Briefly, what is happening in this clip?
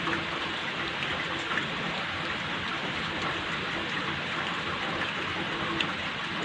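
Light rain falling steadily, with scattered ticks of individual drops.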